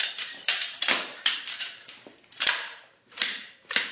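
Broken Razor kick scooter clacking against a concrete floor: repeated sharp metal clacks, irregular at roughly two a second, as the frame, broken at its folding joint, flops and bangs down under the rider.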